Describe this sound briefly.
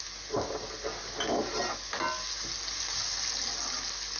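Onions and spices sizzling in hot oil in a frying pan while a wooden spoon stirs them.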